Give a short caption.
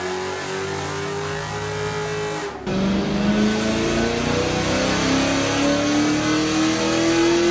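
Car engine revving hard, its pitch climbing steadily.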